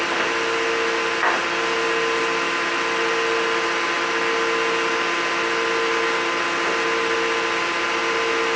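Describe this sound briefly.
Tinius Olsen universal testing machine running with a steady hum and a regularly pulsing tone as it pulls a necked metal test bar in tension.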